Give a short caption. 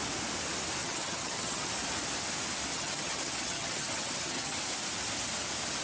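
Steady, even rush of heavy rain and fast-flowing muddy runoff water.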